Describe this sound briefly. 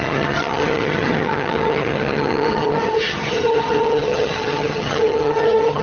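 Scania R580 tractor unit hauling a loaded lowboy trailer slowly past, its running and tyre rumble overlaid by a steady high-pitched squeal from the rig that breaks off only briefly a few times.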